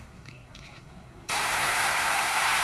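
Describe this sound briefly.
Airbrush spraying paint in hissing bursts, the air cutting on and off as the trigger is pressed and released: a brief spurt.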